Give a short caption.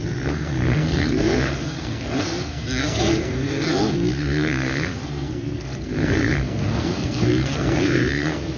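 Several motocross bikes racing, their engines revving up and dropping back again and again as they accelerate out of and brake into turns, the rising and falling pitches overlapping.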